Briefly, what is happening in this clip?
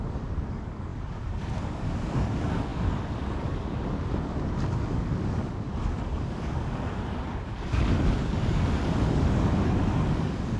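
Ocean surf: waves breaking and washing up a sandy beach, rising and falling in slow surges.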